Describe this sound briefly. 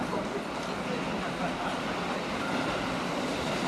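Tokyo Metro Chiyoda Line train approaching through the subway tunnel into the station, a steady rumble of wheels on rail that grows slowly louder.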